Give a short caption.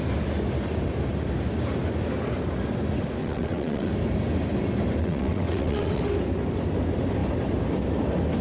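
Freight train cars rolling past: a steady noise of steel wheels running on the rails.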